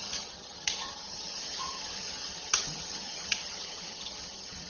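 Red chillies being snapped and torn apart by hand: about four faint, sharp snaps at uneven intervals, with a few softer ticks between them.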